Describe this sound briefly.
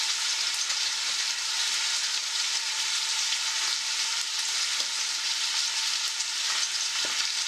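Chopped red onions sizzling steadily in a hot pan, a continuous frying hiss.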